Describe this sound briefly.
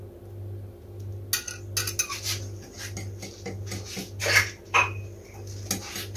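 Wire hand whisk beating cake batter in a glass bowl.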